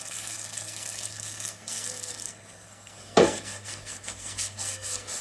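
Aerosol brake cleaner hissing in sprays onto a metal steering spindle to degrease it. About three seconds in comes a sharp knock, followed by a cloth rag rubbing the spindle in quick, uneven strokes.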